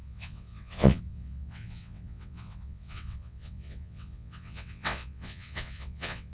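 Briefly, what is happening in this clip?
A deck of tarot/oracle cards being handled and shuffled by hand.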